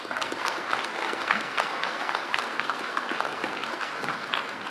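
Audience applause: many hands clapping in a dense, steady patter that starts suddenly.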